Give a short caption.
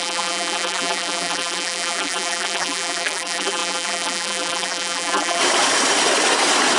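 Small rocky forest stream flowing and splashing over stones, a steady wash of water noise.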